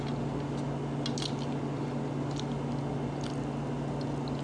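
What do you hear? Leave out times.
A person chewing mouthfuls of lamb and rice kabsa eaten by hand, with scattered small sharp clicks and smacks. A steady low hum runs underneath.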